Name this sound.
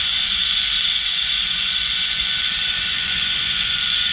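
zip-line pulley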